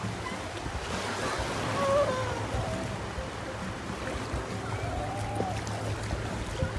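Small waves washing in over the sand at the water's edge, a steady rushing wash with wind on the microphone.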